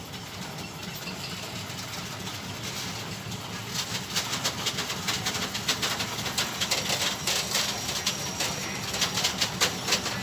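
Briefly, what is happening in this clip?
D9E diesel locomotive's engine running steadily at low revs as it moves slowly with a string of covered goods wagons.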